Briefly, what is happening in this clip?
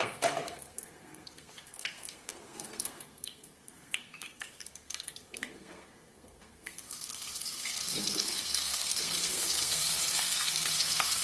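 Hot oil in a kadai crackling and popping lightly.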